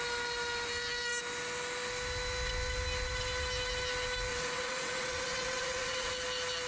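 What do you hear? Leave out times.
Dremel rotary tool with a carbide bit running with a steady high-pitched whine while it cuts a notch into the plastic earmuff cup of a hard hat.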